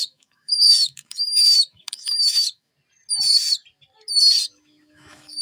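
Young pigeon squabs in the nest calling: a run of about seven short, high-pitched peeping squeals, nearly once a second.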